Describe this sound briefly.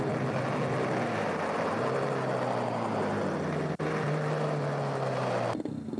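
An off-road racing buggy's engine coming up and passing close on a dirt road.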